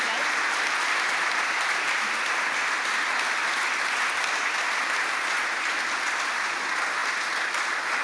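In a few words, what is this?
audience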